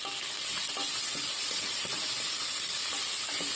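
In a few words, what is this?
frying onions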